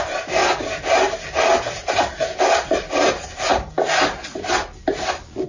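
Small razor plane shaving balsa wood blocks in short, repeated strokes, about two a second, each a brief dry scrape as a thin shaving comes off.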